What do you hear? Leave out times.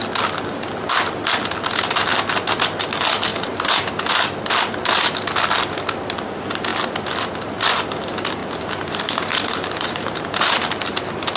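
Plastic layers of a 5x5x5 V-Cube puzzle clicking and clacking as they are turned by hand, in irregular clusters of quick clicks with short pauses between.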